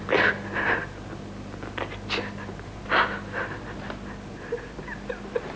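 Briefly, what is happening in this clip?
A woman crying.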